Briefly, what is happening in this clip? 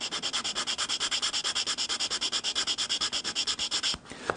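Small flat file rasping on a wooden guitar X brace in quick, even strokes, cleaning out the half-lap notch where the two braces cross.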